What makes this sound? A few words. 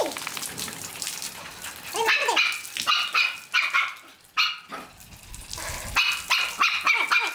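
dog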